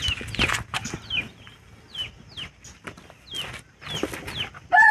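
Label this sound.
chicken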